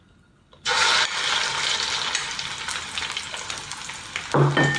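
Shredded pork fillet dropped into hot oil in a wok: a sudden loud sizzle about a second in that keeps frying steadily, with clicks and scrapes of a metal spatula against the wok.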